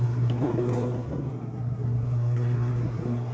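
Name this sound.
dough moulder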